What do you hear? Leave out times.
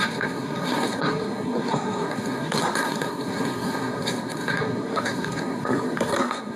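Garlic cloves cracking and popping as they are pressed flat under the side of a kitchen knife, a series of irregular crisp cracks.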